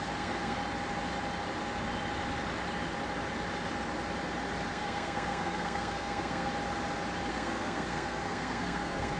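Pair of DD51 diesel-hydraulic locomotives running coupled together, approaching at low speed at the head of a train of tank wagons: a steady engine and rail noise with a steady high tone held throughout.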